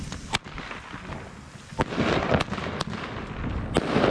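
Firecrackers going off: five sharp bangs spread over about four seconds, with a crackling hiss building from about two seconds in.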